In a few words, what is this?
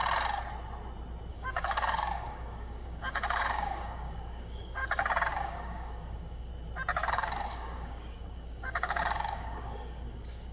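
turkey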